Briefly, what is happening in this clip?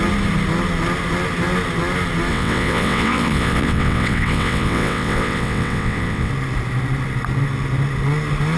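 2012 Arctic Cat XF 800 snowmobile's two-stroke twin engine running through a Sno Stuff aftermarket silencer, revving up and down on the ride.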